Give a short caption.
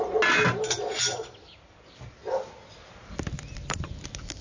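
A metal spoon knocking against a stainless steel stockpot.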